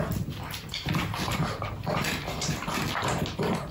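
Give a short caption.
A pug and a Pekingese eating dry kibble from plastic bowls: faint, irregular crunching and clicking of kibble and teeth against the bowls.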